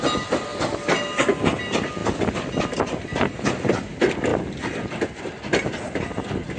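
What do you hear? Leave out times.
Steam locomotive CN 89's chime whistle blowing the grade-crossing signal, long, long, short, long, as the train approaches a crossing.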